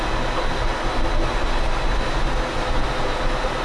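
Steady low hum with a faint hiss and no distinct event: background room noise between speech.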